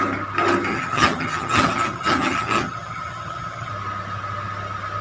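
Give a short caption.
Steel ladle stirring and scraping thick tomato chutney around a kadhai.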